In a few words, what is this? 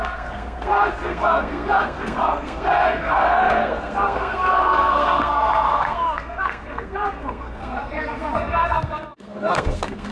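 group chant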